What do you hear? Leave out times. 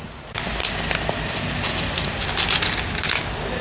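A cat eating from a plastic bowl, chewing kibble with small scattered crunching clicks over a steady low hum.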